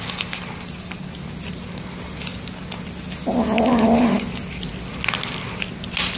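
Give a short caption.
Stray cats meowing while being fed a squeezed-out cat treat.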